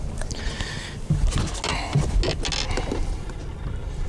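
Scattered clicks and knocks of handling aboard a small fishing boat while a caught crappie is held and moved, the sharpest knock about halfway through, over a steady low rumble.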